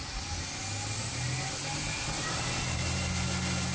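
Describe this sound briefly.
Variable-speed belt grinder running with no work on the belt.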